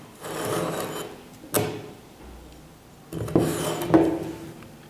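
Steel wear plates, one with a rough chrome carbide hardfacing, scraping and knocking on a wooden tabletop as they are handled. There are two rasping slides with knocks, and the sharpest knock comes about one and a half seconds in.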